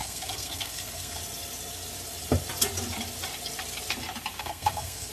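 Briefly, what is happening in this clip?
Beef strips sizzling in a hot skillet in their own juices: a steady frying hiss with scattered sharp pops and crackles.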